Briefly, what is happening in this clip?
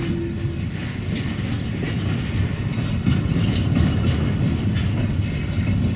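Freight wagons rolling slowly with clickety-clack over the rail joints as a shunting consist passes.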